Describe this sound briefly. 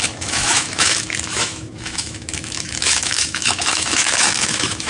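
Foil wrappers of Panini Select basketball card packs being torn open and crinkled by hand. The rustling comes in repeated bursts with brief pauses between them.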